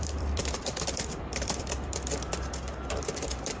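Typing on a compact Bluetooth keyboard: a quick, irregular run of light plastic key clicks.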